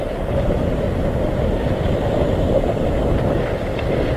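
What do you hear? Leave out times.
Rushing noise of downhill skiing.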